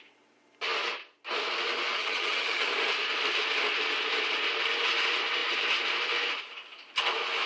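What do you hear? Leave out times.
Countertop blender motor chopping a jar packed with dense, solid food: first in short stuttering bursts.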